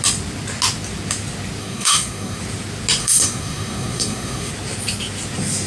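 Audio-Technica ATH-M40x headphones being handled: about eight sharp plastic clicks and taps, spaced irregularly, the two loudest near the middle.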